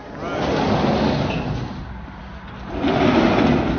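A large sliding boathouse door rolling along its track as it is pulled shut, with a rumble that comes in two pushes: one starting about half a second in and a heavier one about three seconds in.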